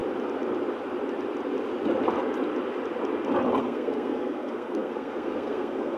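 Steady road and engine noise inside a moving car's cabin at motorway speed, an even rushing hum that swells briefly twice.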